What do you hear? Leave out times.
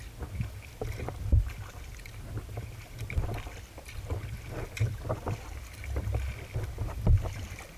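Sea kayak paddled through choppy water: irregular splashes and slaps of water against the hull, over a steady low rumble.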